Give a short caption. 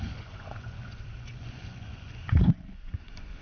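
Double-bladed paddle strokes and water sloshing around a sit-on-top kayak, with a steady rumble of wind and water on the microphone.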